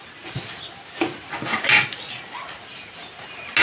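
Handling noise from cloth and small objects being moved about on a work table: a few sharp taps and clicks over a quiet background, the loudest about two seconds in and another near the end.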